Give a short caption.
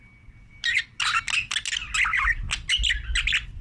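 Budgerigar chattering.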